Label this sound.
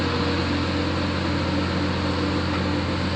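bulldozer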